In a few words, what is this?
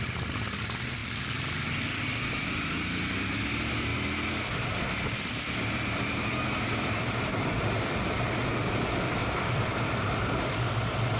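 motorcycle engine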